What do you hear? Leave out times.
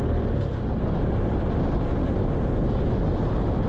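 Motor scooter running along a road, its engine note under heavy wind rush on the camera microphone.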